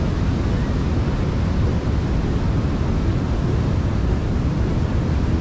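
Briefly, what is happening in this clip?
Steady rushing of Niagara's Bridal Veil Falls pouring onto the rocks below, an even, unbroken wash of falling-water noise.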